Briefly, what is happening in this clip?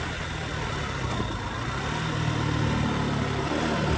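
Motorcycle engine running as it is ridden, its pitch rising and falling with the throttle and speed through the bends, over a steady rush of wind on the microphone.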